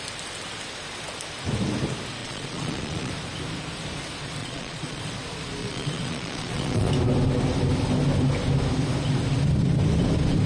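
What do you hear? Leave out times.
Heavy rain falling steadily.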